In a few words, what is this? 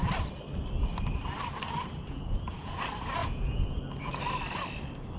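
fishing reel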